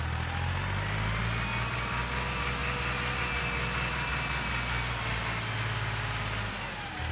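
Massey Ferguson tractor diesel engine running steadily, with a short dip about six and a half seconds in.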